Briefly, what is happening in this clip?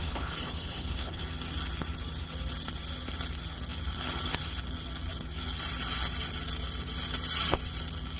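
Stick welding arc running steadily without a break as a 5/32-inch Lincoln Excalibur 7018 electrode burns in an overhead weld on galvanized steel at about 157 amps.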